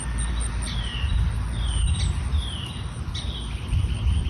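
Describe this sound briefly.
Outdoor evening ambience under an approaching thunderstorm.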